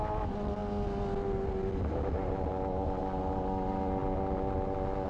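Kawasaki Ninja ZX-10R's inline-four engine running at a steady cruise, heard from the rider's seat with wind rumble on the microphone. The engine note shifts about half a second in and again around two seconds in, then holds steady.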